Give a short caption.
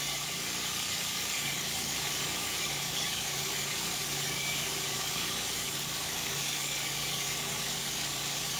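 Core Cut concrete saw running steadily while its diamond blade cuts concrete: a constant engine drone with a slightly wavering whine over a dense grinding hiss.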